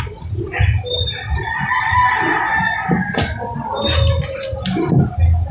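A rooster crowing, one long call starting about one and a half seconds in, with a few small clicks from wires being handled.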